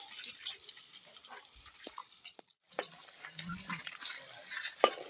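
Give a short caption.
Fish steaks frying in hot oil in a metal wok, a steady sizzle. A metal spatula scrapes and clinks against the pan over and over as the pieces are turned and lifted out.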